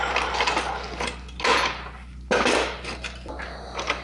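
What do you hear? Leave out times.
A 14-inch dry-cut metal chop saw grinds through a steel railroad rail.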